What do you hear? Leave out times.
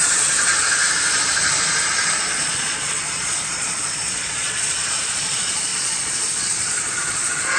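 Model steam locomotive's Tsunami TSU-2200 DCC sound decoder playing steam exhaust chuffs through its speaker. The chuffs quicken as the locomotive picks up speed until they run together into a steady hiss.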